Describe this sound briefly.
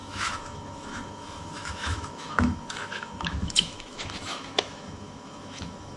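Parchment paper strips being peeled and torn away from the sides of a baked cheesecake in a metal cake pan: scattered rustling, crinkling and tearing.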